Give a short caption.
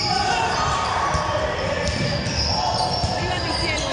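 Basketball game on a hardwood gym floor: the ball bouncing and sneakers squeaking.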